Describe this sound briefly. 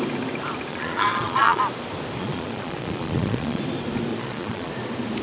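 A goose honking.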